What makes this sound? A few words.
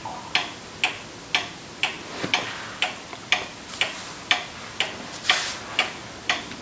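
cuckoo clock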